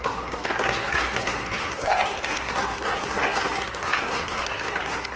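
Small audience applauding with steady clapping.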